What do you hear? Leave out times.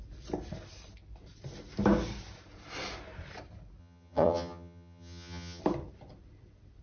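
Handling noise of a phone in a plastic case being turned over in the hands: soft rubbing and scraping, with three sharp knocks.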